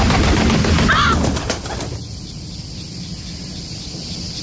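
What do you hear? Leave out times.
A raven's wings flapping loudly as it flies in and lands on a perch.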